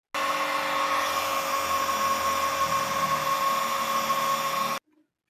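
A small electric motor whirring with a steady whine over a hiss, starting and stopping abruptly.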